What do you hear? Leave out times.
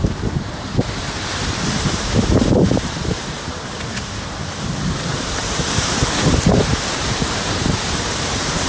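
Steady rain and wind noise, with a few sharp knocks and clunks from tools and the oil jug being handled in the engine bay.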